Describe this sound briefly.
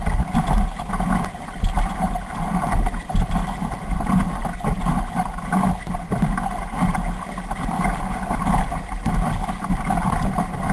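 Kayak being paddled, heard through a camera mounted on its bow.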